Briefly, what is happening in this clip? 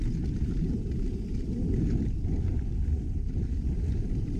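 Mountain bike rattling down a rough dirt trail, heard through a GoPro's microphone as a steady low rumble of wind and trail noise with scattered clicks and knocks.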